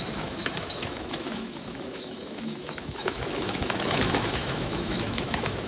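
Domestic pigeons cooing, with scattered sharp clicks over a steady background hiss.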